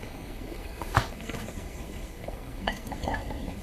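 Dry red clay crunching faintly in the mouth, with one sharp crack about a second in and a few smaller crackles near the end.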